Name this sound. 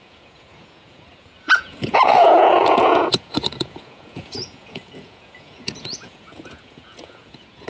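bird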